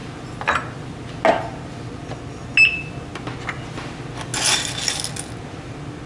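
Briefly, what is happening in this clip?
Coffee beans dropped in several short pours into a stainless steel dosing cup on a scale, clinking and rattling against the metal as the dose is weighed out.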